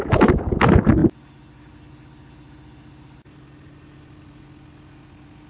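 Wind buffeting the microphone in loud gusts, cutting off about a second in; then a faint steady hum of the ship's machinery with a few steady low tones.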